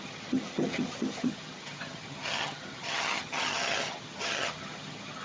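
Paintbrush scrubbing oil paint onto a canvas in several short, hissy strokes, after a few soft taps about a second in.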